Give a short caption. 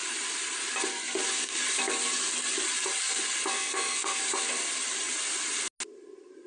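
Diced onion and minced meat sizzling in oil in a stainless steel pot, stirred with a wooden spoon that knocks against the pot several times.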